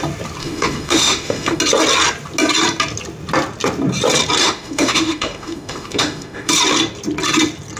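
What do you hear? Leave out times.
Spatula stirring diced vegetables and curd in a metal pressure cooker.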